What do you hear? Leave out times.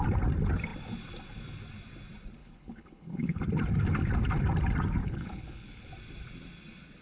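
A scuba diver breathing underwater, picked up by the camera.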